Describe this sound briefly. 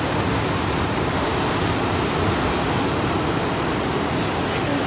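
Ocean surf washing in on the shore, a steady rush of noise that swells slightly now and then.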